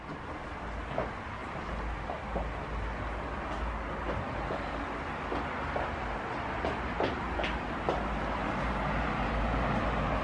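Steady noise of road traffic from the street below, growing slowly louder, with a few light clicks and knocks.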